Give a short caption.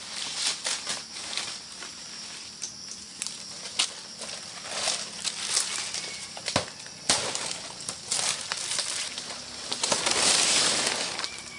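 Irregular clattering: many quick clicks, knocks and cracks of hands working dry material.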